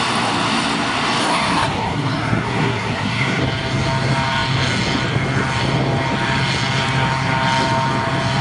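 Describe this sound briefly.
Silage harvesting machinery running steadily: first a tractor working a trailed forage harvester.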